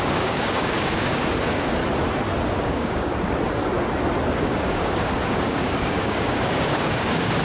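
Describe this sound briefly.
Ocean surf: a steady rushing wash.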